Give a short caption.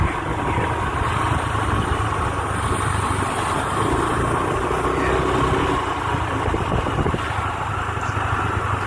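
Small two-wheeler engine running steadily at low speed while riding, with wind and road noise.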